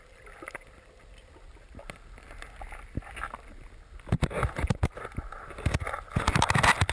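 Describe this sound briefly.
Water rushing and bubbling around an underwater action camera on a freediving spearfisherman, uneven with no steady tone.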